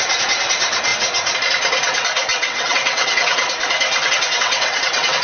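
Large wood lathe running with a big log spinning on it: a steady mechanical whir with a fast, even rattle from the turning drive.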